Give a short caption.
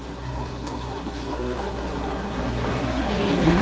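Helicopter growing steadily louder as it approaches.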